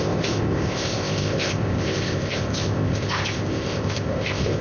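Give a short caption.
Hands kneading a wet ground beef and pork mixture with egg and water: soft, irregular squelching over a steady low hum.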